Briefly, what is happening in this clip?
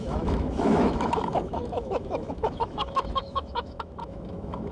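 Mitsubishi Lancer Evolution X running on an ice track, heard inside the cabin as steady engine and road noise.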